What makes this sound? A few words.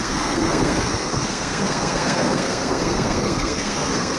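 river rapids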